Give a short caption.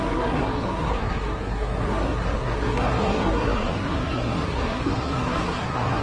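Suzuki Access scooter under way, its small engine running steadily beneath heavy wind and road noise on the microphone.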